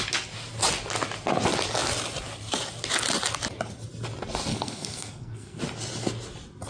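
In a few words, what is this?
packaging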